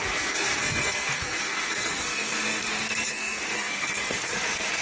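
Electric stand mixer with a single wire whisk running steadily at speed, beating cream cheese for icing in a stainless steel bowl. It cuts off at the very end.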